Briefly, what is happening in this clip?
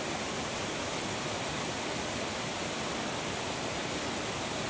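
Waterfall and mountain stream cascading over boulders: a loud, steady rush of white water that never changes.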